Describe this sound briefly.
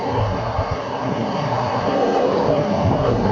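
Hydraulic pump of a 250-ton tire press running steadily with a whine while the ram forces a press-on forklift tire onto its wheel.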